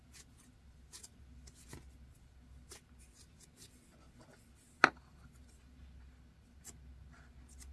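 Blue cloud slime squished and kneaded by hand, giving faint scattered crackles and soft ticks, with one sharp louder click about four and a half seconds in. Near the end the slime is pressed down into its plastic tub.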